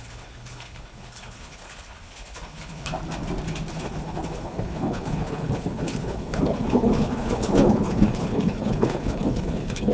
Sound effects > Natural elements and explosions
RAINMetl 32bF Approaching Storm Metal Roof Outdoors
Sound of an approaching storm, rain light to heavy on a metal roof, near and far thunder recorded from the outside so no echo or reverb of the rain on the metal roof recorded with a Zoom H6